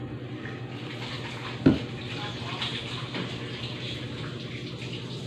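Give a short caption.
Steady hum and hiss of background noise.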